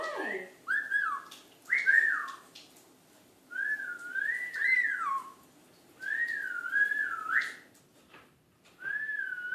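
Male eclectus parrot whistling: about six short whistled phrases, each a wavering tone that rises and falls, separated by brief pauses, the first opening with a falling note.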